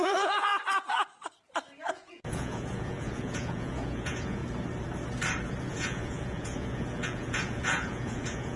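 A high-pitched voice in a quick run of short repeated notes, then a few sharp clicks. It breaks off suddenly into a steady low hum with scattered light knocks.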